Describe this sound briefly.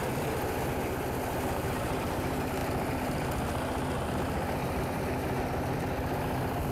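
Mini combine harvester harvesting wheat: its engine and its cutting and threshing machinery run steadily under load.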